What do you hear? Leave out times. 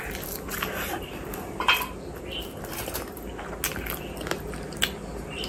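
Close-miked chewing and biting, with wet mouth smacks and many small clicks, as chicken lollipop and curried boiled egg are eaten.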